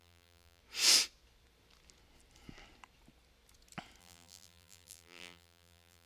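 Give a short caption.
Computer keyboard typing: scattered light key clicks as commands are typed.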